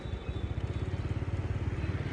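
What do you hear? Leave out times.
Motor scooter engine running steadily at low riding speed, a continuous low hum.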